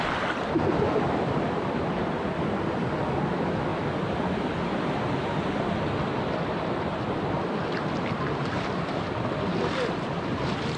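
Steady rush of water over rocks from a hill stream, with a few faint clicks near the end.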